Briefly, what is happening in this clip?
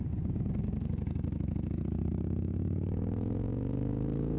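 Harley-Davidson Fat Bob's V-twin engine running through a KessTech ESM3 exhaust, heard from on the bike.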